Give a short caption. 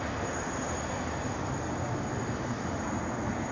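Airbus A380-841 airliner taxiing, its four Rolls-Royce Trent 970 turbofans running steadily at taxi power: a constant high whine over a broad rumble.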